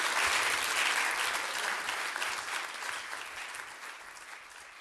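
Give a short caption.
Audience applauding after a solo marimba performance.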